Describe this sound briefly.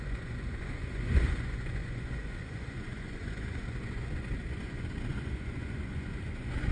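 Inside a jump aircraft with the door open: a steady drone of engine and air rushing past the doorway.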